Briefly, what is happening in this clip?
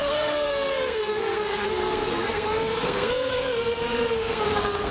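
QAV250 racing quadcopter's brushless motors and propellers whining, heard close from the camera on the drone itself.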